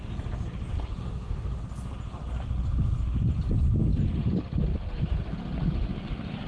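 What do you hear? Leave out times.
A motorcycle engine running at low speed, over an uneven low rumble with irregular thumps.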